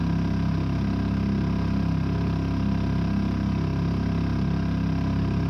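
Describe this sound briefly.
A boat's outboard motor running at a steady speed, an even drone with no change in pitch.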